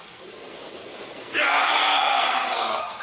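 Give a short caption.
A man grunting and blowing out hard as he works through heavy barbell back squats: four loud straining bursts.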